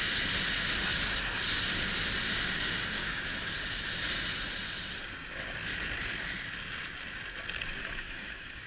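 Hard wheels rolling and sliding on asphalt during a downhill run: a steady scraping hiss that fades over the last few seconds, with a few sharp clicks near the end.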